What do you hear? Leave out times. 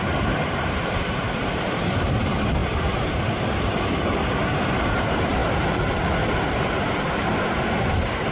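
Sea waves washing over shoreline rocks.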